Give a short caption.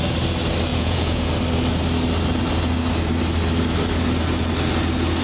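Light aircraft's piston engine and propeller running steadily in cruise, a loud, even drone with a hiss, heard from inside the cockpit.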